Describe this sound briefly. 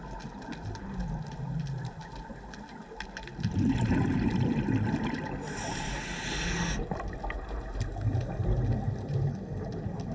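Scuba diver breathing through a regulator underwater.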